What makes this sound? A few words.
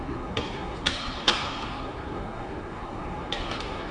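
wrench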